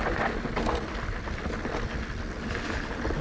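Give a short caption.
Wind buffeting the microphone over tyres rolling on a dirt trail, with the Giant Trance E+ 2 electric mountain bike rattling and knocking over bumps.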